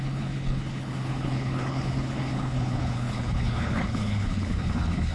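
Single-engine bush plane's propeller engine droning as it comes in to land on a gravel bar; its note drops lower about three and a half seconds in as the plane touches down and rolls out.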